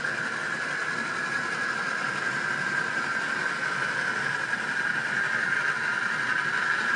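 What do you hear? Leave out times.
Model railway train running on the track.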